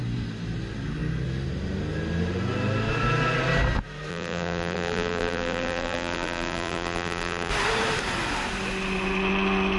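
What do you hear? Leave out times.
Sport motorcycle engine heard on board, revs climbing and falling as it pulls away and changes up through the gears.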